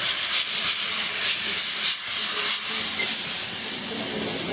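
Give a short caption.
Steam locomotive blowing steam from its open cylinder drain cocks.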